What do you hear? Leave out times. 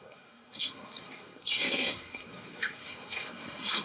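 Mouth sounds while eating very spicy instant noodles.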